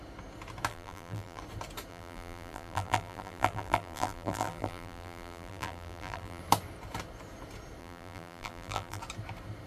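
Irregular clicks, taps and knocks of hands and a small tool working at a meter's case, trying to free a tightly stuck plug-in power supply module from its compartment. The loudest knock comes about six and a half seconds in.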